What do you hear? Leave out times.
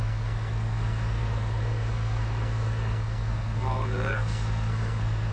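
Diesel engine of a Peterbilt semi truck heard from inside the cab, running with a steady low drone as it drives at low speed.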